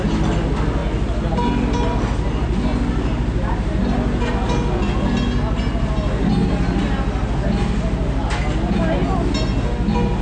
Tehran Province, Tehran, مسیر راهپیمایی درکه - پلنگ چال، Iran - Breakfast